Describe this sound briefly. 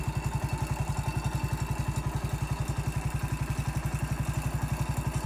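Garden tractor engine running at a steady speed, an even, rapid beat that does not rise or fall, as the tractor drives along a path.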